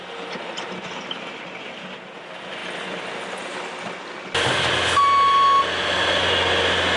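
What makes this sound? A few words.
backup alarm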